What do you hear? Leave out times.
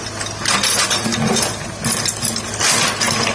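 Komatsu PC75 excavator's diesel engine running steadily while digging.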